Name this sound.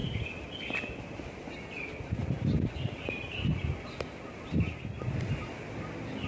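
bird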